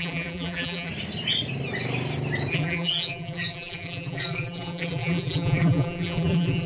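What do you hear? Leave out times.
Many caged lovebirds chirping, a dense run of short high calls.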